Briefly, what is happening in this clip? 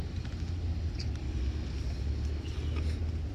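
Low, steady outdoor rumble that swells and eases, with a few faint clicks.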